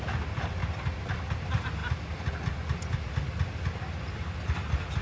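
Hitachi hydraulic excavator travelling on its steel tracks: diesel engine running under an uneven low rumble, with irregular clanking and rattling from the track chains.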